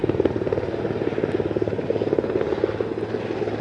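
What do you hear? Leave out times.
Rotor chop of a large firefighting tanker helicopter flying overhead: a steady, rapid beat of the blades.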